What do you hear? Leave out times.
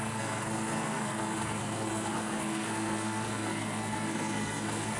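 Kubota G2000 garden tractor's 20-horsepower V-twin gas engine running at a steady speed as the tractor drives across grass.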